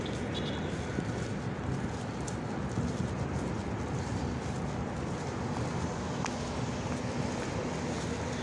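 Steady city traffic noise from a busy road, heard outdoors, with one sharp click about two-thirds of the way through.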